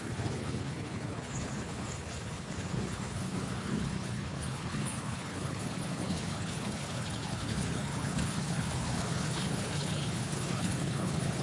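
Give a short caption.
Steady low rumble of city road traffic, engines and tyres, getting gradually a little louder.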